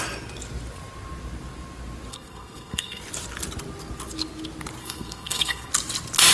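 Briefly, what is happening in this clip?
Sticky slime being squeezed and stretched by hand, making scattered wet crackles and clicks.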